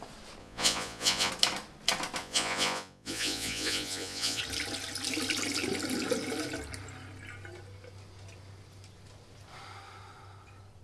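Typewriter keys struck in quick runs of sharp clicks, stopping abruptly about three seconds in. Then a bathroom tap running into a sink while hands are washed under the stream, dying down about seven seconds in.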